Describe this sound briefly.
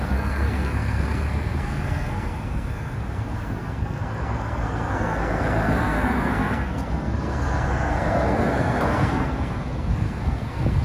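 Street traffic: cars, vans and minibuses running along a busy road, a steady rumble of engines and tyres that swells now and then as vehicles pass.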